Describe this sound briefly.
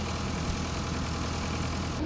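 Tow truck's engine running steadily.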